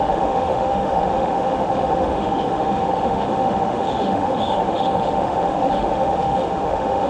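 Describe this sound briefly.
Steady rushing noise throughout.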